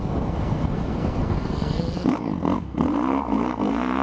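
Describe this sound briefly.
2017 Kawasaki KX250F's single-cylinder four-stroke engine revving up and down as the bike is ridden around a dirt track, its pitch rising and falling with throttle and gear changes.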